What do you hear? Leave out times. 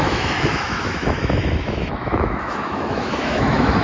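Wind rumbling on the microphone while riding.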